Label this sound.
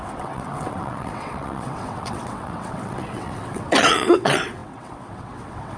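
cough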